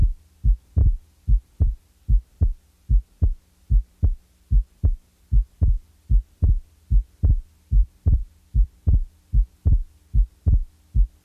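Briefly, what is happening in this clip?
Recorded heart sounds heard through a stethoscope.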